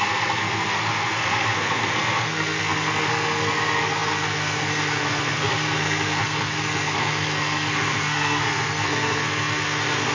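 Countertop blender motor running steadily at full speed, churning a thick mix of pumpkin and okra with water, the lid held down by hand.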